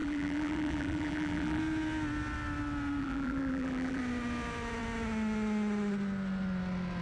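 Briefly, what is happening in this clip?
Sport motorcycle engine heard from onboard at track speed, its note rising and falling as the throttle is opened out of corners and rolled off into them.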